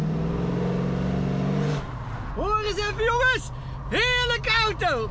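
1974 Dodge Challenger's V8 engine revving, its pitch rising slightly for about two and a half seconds before it eases off and keeps running lower underneath voices.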